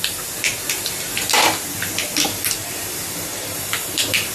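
Scattered sharp pops and crackles, irregular and a few at a time, from a small pan of hot oil tempering with mustard seeds, cumin, dal, chillies and curry leaves, just after turmeric has been added. The loudest pop comes about one and a half seconds in.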